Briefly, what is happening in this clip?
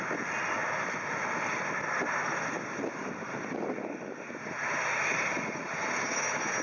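ATR 72-500's twin Pratt & Whitney PW127 turboprop engines running at taxi power.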